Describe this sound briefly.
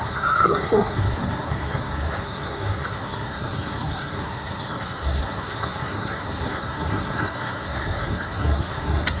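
Steady rain falling, a soft even hiss of water.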